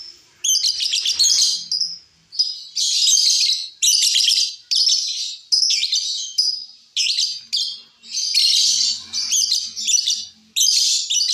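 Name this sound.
lovebird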